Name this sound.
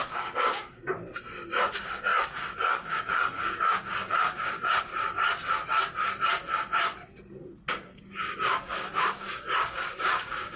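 scissors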